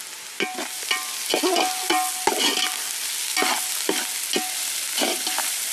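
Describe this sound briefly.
Chopped onions and green chillies sizzling in hot oil in a metal pot: a steady hiss with scattered pops.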